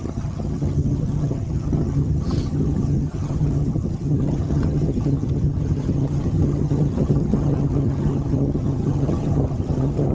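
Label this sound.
wind noise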